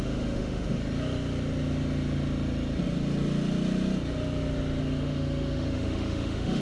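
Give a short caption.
Ducati motorcycle's V-twin engine heard from on board, its pitch repeatedly climbing under acceleration and falling back as the throttle is rolled off, with wind noise on the microphone.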